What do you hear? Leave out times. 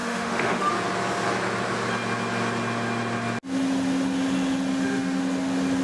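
CNC woodworking machining centres running: a steady machine hum with several steady tones.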